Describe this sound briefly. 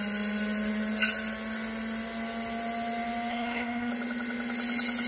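Opened Seagate ST-225 MFM hard drive running: the spindle motor spins up with rising whines over a steady hum.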